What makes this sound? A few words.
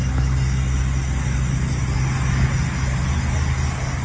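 engine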